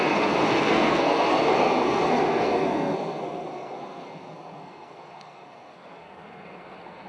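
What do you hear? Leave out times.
Victorian Railways R-class 4-6-4 steam locomotive R707 approaching with a train of carriages.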